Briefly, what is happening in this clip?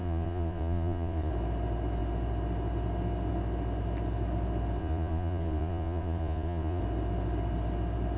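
A loud, steady mechanical hum with a constant whining tone in it, unchanging, and a few faint ticks.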